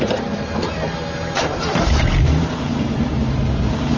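Car engine revving up about halfway through, then running steadily at a low pitch. A sharp click comes just before the rev.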